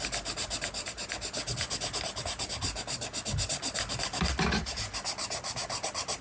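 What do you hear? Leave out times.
Coloured pencil shading on sketchbook paper in fast back-and-forth strokes, faint, in several runs with short pauses between. There are a few light knocks.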